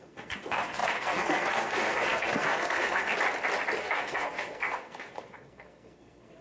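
Audience applauding: many hands clapping densely, starting about half a second in and fading out over the last second or two.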